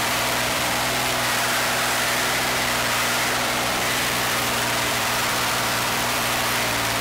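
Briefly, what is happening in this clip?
The three-cylinder diesel engine of a New Holland 3630 tractor, modified with a tuned fuel pump and a turbo, running loud under way.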